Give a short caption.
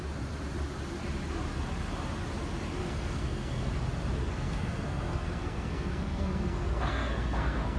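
Car traffic inside a corrugated-steel vehicle tunnel.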